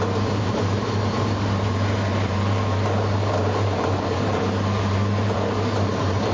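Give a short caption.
Electric dough divider-rounder machine running, a steady low motor hum.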